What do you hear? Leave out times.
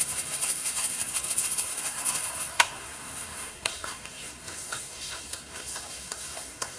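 Seasoning being mixed in a small ceramic bowl.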